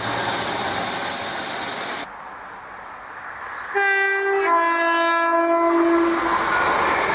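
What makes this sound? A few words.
train horn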